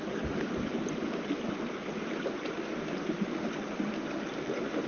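Shallow, rocky river water running over stones: a steady rush and trickle.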